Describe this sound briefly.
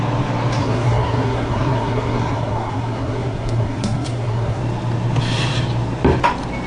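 Light clicks and clinks of pastry utensils over a steady hum of kitchen equipment.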